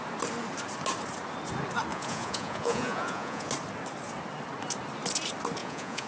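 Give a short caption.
Tennis rally.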